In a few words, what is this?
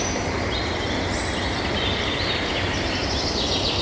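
birds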